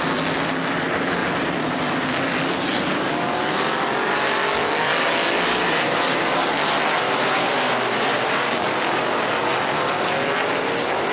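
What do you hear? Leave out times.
A pack of historic Trans Am V8 pony cars accelerating hard from the green flag, many engines revving up and down over one another.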